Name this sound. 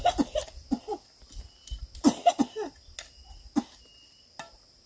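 cough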